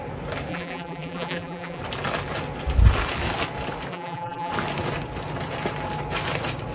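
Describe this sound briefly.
Satin shower cap rustling and crinkling softly as it is pulled on and adjusted on the head.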